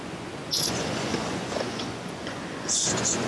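A picture-book page being turned: two brief, soft paper swishes, one about half a second in and one near the end, in otherwise near silence.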